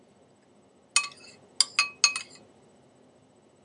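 A spoon clinking four times against a hard dish, sharp taps that each ring briefly. They come in a quick cluster starting about a second in.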